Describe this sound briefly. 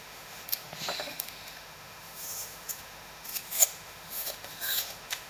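A child chewing a mouthful of spicy instant noodles, with many short clicks and smacks of the mouth, close to the microphone.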